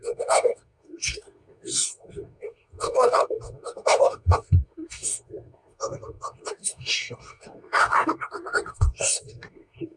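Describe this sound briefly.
Fountain pen nib writing cursive on Maruman Mnemosyne notebook paper: short, irregular scratching strokes in quick clusters with brief gaps between words.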